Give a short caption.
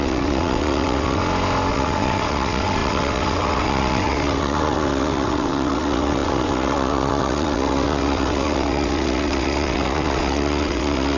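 Dirt bike engine pulling under load on a hill climb, its pitch wavering with the throttle.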